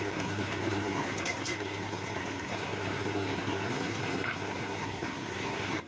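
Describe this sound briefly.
Electric motor of a homemade wood lathe running steadily as it spins a palm log.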